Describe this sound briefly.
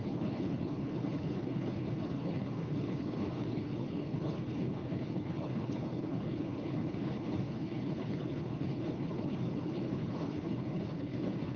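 Steady engine and airflow noise of a Boeing 757 in flight on its descent, heard inside the passenger cabin: an even, unbroken rumble with faint steady tones above it.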